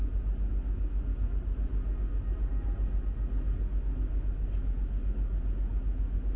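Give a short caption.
Steady low rumble of the ferry Tachibana-maru's engines and propulsion, heard from the open mooring deck as the ship gets under way.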